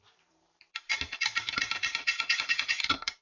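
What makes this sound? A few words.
spoon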